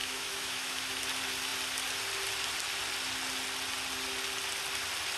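Background track of steady rain falling, with a few soft piano notes held low beneath it.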